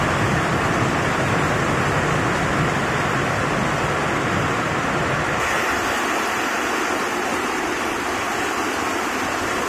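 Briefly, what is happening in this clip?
Heavy rain pouring down, a loud, steady, even hiss.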